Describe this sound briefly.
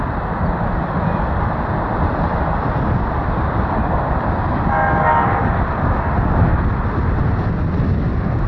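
Steady jet-engine noise from a UPS Boeing 767 freighter taxiing on the ramp.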